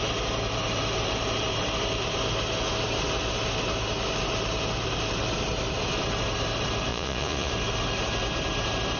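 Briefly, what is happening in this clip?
Helicopter in flight heard from inside the cabin: its turbine engine and rotor run in a loud, steady drone with a strong low hum that does not change.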